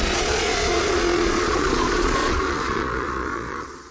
Sound effects > Other
This sound was made as a test, but it's spooky Tags are : Loud Spooky creepy scary Horror Thrill Terrifying Nightmare Haunted Terror
terror, creepy, terrifying, nightmare, haunted, loud, horror, spooky, scary, thrill